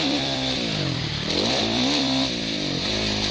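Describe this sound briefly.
Suzuki RM-Z450 single-cylinder four-stroke motocross engine, heard from a helmet camera, revving up and dropping back over and over as the bike is ridden hard around a dirt track through shifts and corners.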